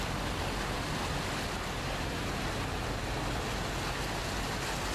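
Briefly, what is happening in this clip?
Steady low drone of ship engines under an even rush of wind and water.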